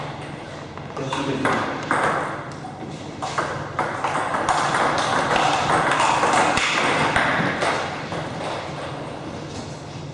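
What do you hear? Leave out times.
Table tennis balls clicking off rackets and table tops, in irregular runs of sharp strokes and bounces, with voices talking in the background.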